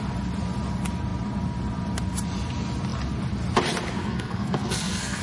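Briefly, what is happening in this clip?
Self-adhesive vinyl camouflage film being pressed and squeegeed onto a boat's side by hand: short scrapes and rustles of the film.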